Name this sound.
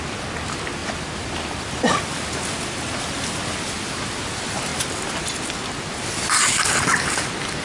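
reeds rustling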